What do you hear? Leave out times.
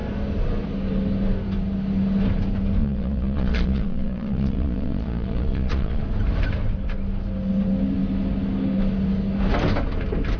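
Hidromek 220 excavator's diesel engine and hydraulics running steadily, heard from inside the cab, the hum swelling and easing as the arm and bucket are worked.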